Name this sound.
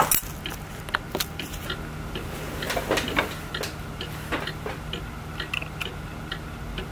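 clock parts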